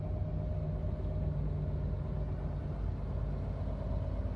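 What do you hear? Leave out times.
1979 International Transtar 4200 dump truck's diesel engine idling steadily while the raised dump bed is lowered.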